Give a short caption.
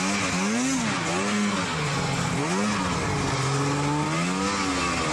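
2013 Arctic Cat M800 snowmobile's two-stroke 800 cc twin engine under throttle.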